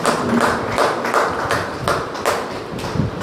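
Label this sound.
clapping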